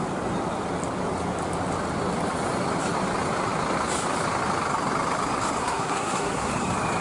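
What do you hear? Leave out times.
Sinar Jaya intercity coach's diesel engine running as the bus drives slowly past, a steady engine and road noise.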